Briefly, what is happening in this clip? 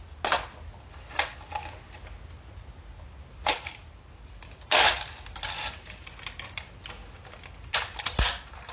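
Irregular clicks, knocks and rattles of airsoft replica rifles being handled, with a few sharper clacks standing out among softer rustling.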